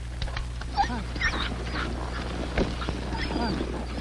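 Sled dogs giving a few short, yelping, whining calls over a steady low hum.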